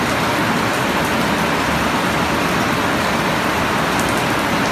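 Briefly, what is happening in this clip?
Steady heavy rain falling on leafy plants and bare ground: a dense, even hiss with fine drop ticks, unchanging throughout.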